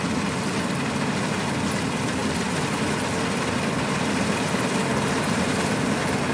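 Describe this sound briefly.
Bizon Rekord Z058 combine harvester running while harvesting oats: a steady drone of its diesel engine and threshing machinery, growing gradually louder as it comes closer.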